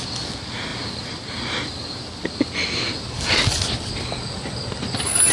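Steady high insect buzzing with a few faint ticks, then a loud rumbling thump near the end.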